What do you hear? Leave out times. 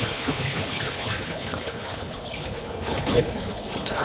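Water running steadily from a tap into a container at a wok station, with scattered clinks of bowls and utensils.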